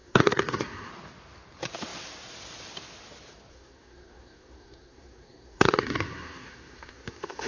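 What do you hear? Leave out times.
Boom Wow 'Feast of Fishes' 500 gram fireworks cake firing.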